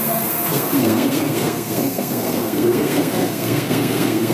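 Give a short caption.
Tobu electric commuter trains at a station.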